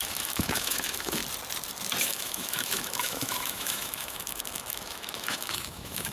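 A campfire being kindled: burning birch bark and dry twigs crackling with many small, irregular snaps, mixed with the rustle and snap of twigs being laid on the flame.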